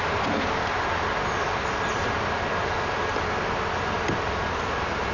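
Saskatraz honeybees buzzing around an opened hive, a steady hum, with a couple of faint clicks.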